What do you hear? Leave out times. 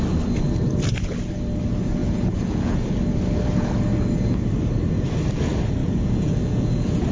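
Steady rush of a fast-flowing river churning against the bank, with wind noise on the microphone.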